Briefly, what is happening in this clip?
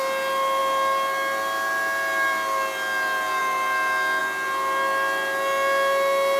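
3D-printed miniature Thunderbolt siren sounding a single steady tone through its single-tone 5-port chopper, its loudness swelling a little as the horn rotates.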